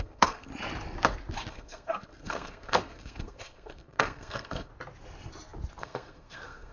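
Plastic tub ring of a Kenmore top-loading washer being pried and pulled off the tub: a series of sharp plastic snaps and knocks as it comes free.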